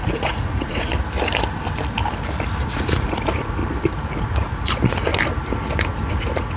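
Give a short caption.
Close-miked chewing of curry chicken and flatbread: soft, scattered wet mouth clicks and smacks throughout, over a faint steady hum.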